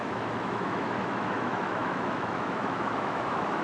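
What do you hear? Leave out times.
Steady din of a construction site, with the engines of heavy equipment and trucks running together.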